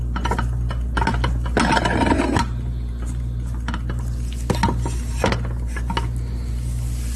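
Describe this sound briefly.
Magnetic stir plate running with a stir bar spinning in a small glass beaker: a steady low hum with scattered light clicks of the bar against the glass.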